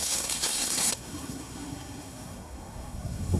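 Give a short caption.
Self-shielded flux-cored arc welding with a Lincoln Power MIG 210 MP: the arc crackles steadily as a weave bead fills a gap in the railing joint.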